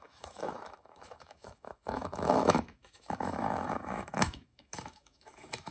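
Scraping and rustling of a cardboard box insert as a stainless steel mesh watch band is slid out of its paper tray, in three swishes of about a second each. A sharp click comes midway through.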